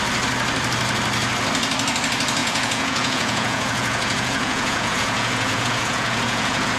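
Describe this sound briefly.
Shop-built Pullmax-style power hammer running steadily, its dies striking rapidly on a sheet of metal being worked through them. The machine has just been tightened up to take out the slop in its ram.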